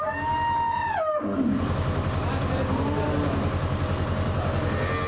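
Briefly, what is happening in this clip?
Cattle mooing.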